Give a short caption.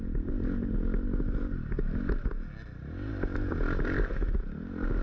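Dirt bike engine being ridden hard on a trail.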